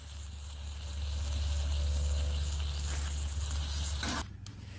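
Raw ground beef sizzling in a steel mess tin on the cooktop of a wood-burning tent stove, a steady hiss over a low rumble. It cuts off suddenly about four and a half seconds in.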